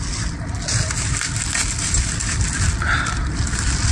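Makeup products and packaging being handled: rustling and crinkling, with two sharp clicks close together about one and a half seconds in.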